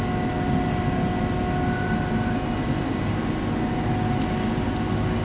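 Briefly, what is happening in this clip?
Steady high-pitched chorus of crickets, continuous and unchanging.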